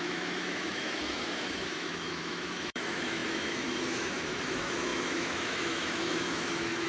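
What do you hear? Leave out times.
Carpet-cleaning extraction machine running steadily with a constant hum.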